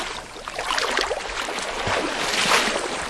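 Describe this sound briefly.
Water splashing and surging as a killer whale thrashes and slides across a pool's shallow ledge.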